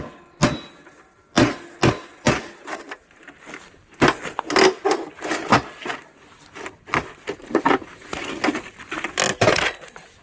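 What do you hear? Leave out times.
Hatchet blows knocking and cracking against a locked ATM cash box, many strikes in quick runs with short pauses, breaking it open.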